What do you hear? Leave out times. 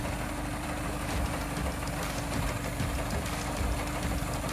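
Mini rice combine harvester's engine running steadily under load as the machine cuts and threshes rice, a constant droning note with no change in speed.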